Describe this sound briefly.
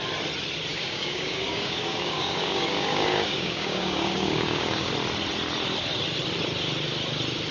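Roadside traffic.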